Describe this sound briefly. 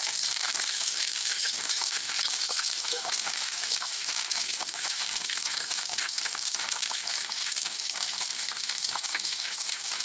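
Water trickling and dripping down a moss-covered rock face.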